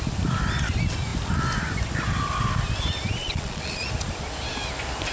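Waterfowl calling: a run of short calls about a second apart, with higher, bending chirps over them and a low rumble underneath.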